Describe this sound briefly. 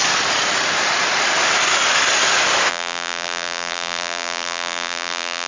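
Street traffic with motorbikes and cars passing.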